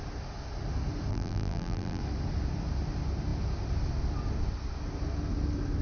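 Wind buffeting the camera microphone: a loud, gusting low rumble, with a faint steady hum coming and going underneath.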